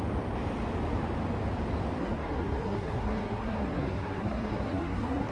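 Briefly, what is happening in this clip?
Steady hum of road traffic on the bridge and riverside expressway below, heard from a height.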